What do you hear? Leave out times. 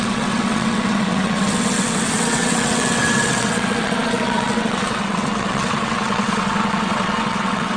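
Stadler Regio-Shuttle RS1 diesel railcar running steadily as it pulls out of the station, its diesel engine giving a steady low drone.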